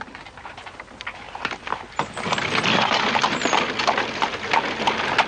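Horse's hooves clopping on a gravel drive with the wheels of a two-wheeled horse-drawn trap crunching over the gravel, getting louder from about one and a half seconds in as it comes closer.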